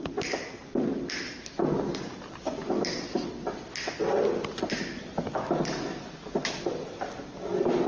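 Flamenco footwork: shoes striking the stage, with strong sharp strikes about once a second and lighter taps and thuds between, unaccompanied by guitar or singing.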